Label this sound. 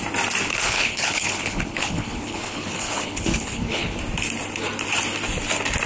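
paper bag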